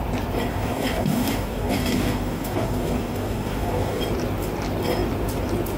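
A saluki licking a ceramic plate clean on a hard floor: faint clicks and clinks of tongue and muzzle against the plate as it shifts about, with one sharper knock about a second in.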